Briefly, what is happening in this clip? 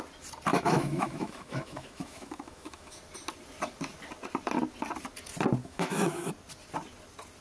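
Needle and embroidery floss drawn through cotton fabric held taut in an embroidery hoop: irregular scratchy rasps and light taps, with a few louder pulls of the thread.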